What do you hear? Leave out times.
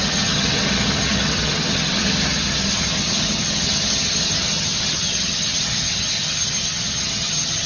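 Doosan D24 four-cylinder diesel engine of a portable 185 CFM air compressor running at a steady speed, an even drone with a constant hum.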